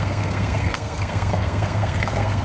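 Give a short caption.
Water trickling steadily into a fish pond, over a low steady hum.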